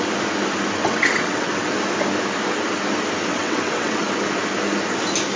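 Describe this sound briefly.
Beef frying in a pan: a steady sizzling hiss.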